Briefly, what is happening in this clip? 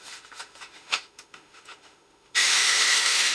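Light clicks and taps of the robot's metal body being handled.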